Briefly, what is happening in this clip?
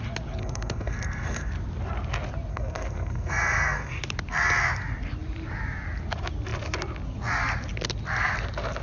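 A cat crunching dry kibble: many sharp, irregular crunches and clicks throughout.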